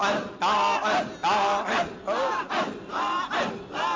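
A large crowd of men chanting zikir (dhikr) together, loud rhythmic phrases repeating about every half second.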